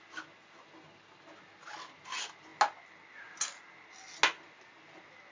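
Handling of a freshly set plaster investment mould with a steel knife: a short rasping scrape about one and a half seconds in and a few sharp clacks of the knife and plastic mould sleeve against the plaster and tabletop.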